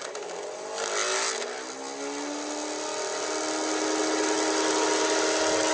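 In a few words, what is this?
model train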